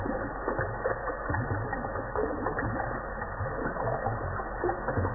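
Water drops falling from a bathtub overflow into the bathwater, heard as irregular dull plinks and ticks, several a second. The sound is slowed down and lowered in pitch, as slow-motion playback leaves it.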